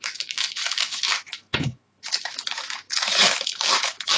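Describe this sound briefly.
Trading card packs being torn open by hand: irregular bursts of tearing and crinkling packaging, with short pauses between.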